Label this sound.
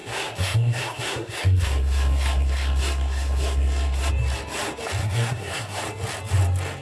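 handsaw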